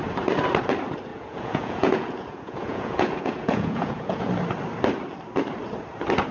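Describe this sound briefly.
Aerial fireworks display.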